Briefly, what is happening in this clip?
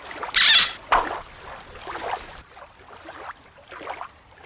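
Water splashing as a hand puts a small plastic toy sea otter into shallow water.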